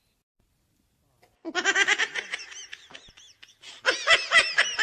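High-pitched human laughter, a quick run of 'ha-ha-ha' about two seconds in, a short pause, then a longer run near the end.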